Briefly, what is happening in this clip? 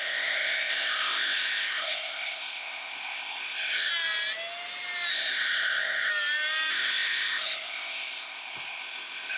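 Electric plunge router running with a high, steady whine as its straight bit cuts grooves and notches in pine boards.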